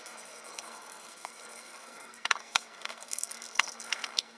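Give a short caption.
Aerosol spray paint cans hissing in short bursts, mixed with clicks, taps and rattles of cans and paper being handled. A faint steady hum runs underneath.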